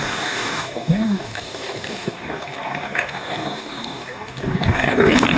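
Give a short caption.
Scuba regulator exhaust.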